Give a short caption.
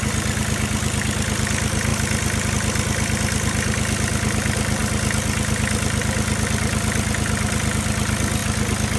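Volvo Penta D1-20F three-cylinder marine diesel idling steadily with an even, rapid beat.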